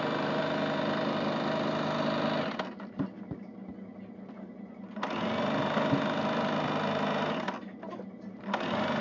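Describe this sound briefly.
Electric domestic sewing machine stitching fabric in three runs.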